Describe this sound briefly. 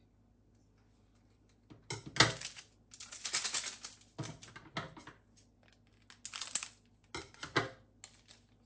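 Foil instant-coffee sachets crinkling and rustling as they are handled.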